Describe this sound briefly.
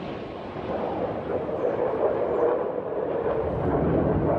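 Jet engines of fighter aircraft passing overhead.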